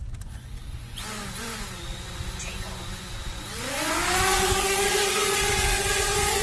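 Quadcopter drone's motors and propellers spin up to idle about a second in with a steady whir. Near the middle they rise sharply in pitch and get louder as the drone lifts off, then settle into a steady hovering whine.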